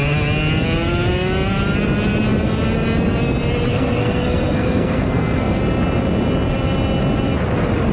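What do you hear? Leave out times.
Several race car engines running hard around a short oval.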